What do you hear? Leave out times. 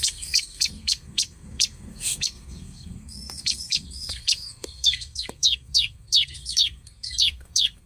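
Bar-winged prinia (ciblek) singing.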